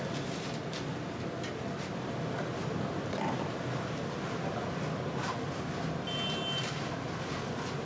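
Round fritters deep-frying in a wide kadai of hot oil: a steady sizzle. A metal slotted ladle knocks once against the pan about three and a half seconds in.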